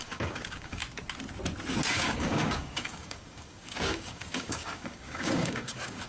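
Plastic laptop chassis being handled and shifted on a wooden workbench: scattered clicks and taps, a brief rubbing rush about two seconds in, and a sharp knock about four seconds in, the loudest sound.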